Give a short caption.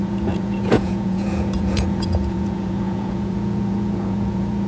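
A few small, sharp clicks and ticks from steel tweezers handling a strip of masking tape on a tiny plastic model aircraft.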